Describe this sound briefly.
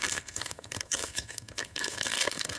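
Wrapper of a Panini Prizm football card pack being torn open by hand, crinkling and crackling.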